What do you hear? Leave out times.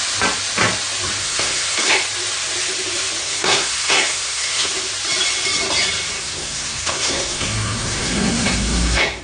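Diced fruit sizzling in hot ghee in a metal pot, being sautéed so the ghee coats it.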